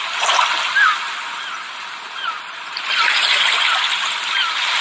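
Trickling water with several short bird chirps over it.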